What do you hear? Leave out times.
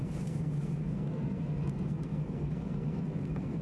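Steady cabin noise inside an Airbus A320-200 taxiing after landing: the engines at idle give a constant low hum under an even rush, with a few faint knocks.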